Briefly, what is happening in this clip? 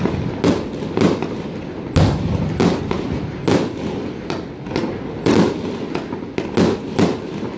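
Aerial fireworks display.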